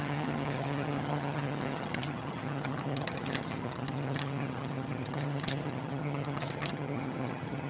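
A steady, low motor hum with a constant pitch, with scattered light clicks and crunches over it.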